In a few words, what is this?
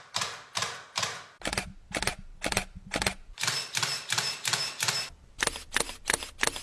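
camera shutter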